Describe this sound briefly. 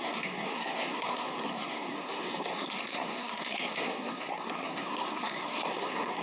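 Papillon dog eating soft udon noodles and vegetables from a bowl: irregular wet chewing, smacking and small clicks of teeth.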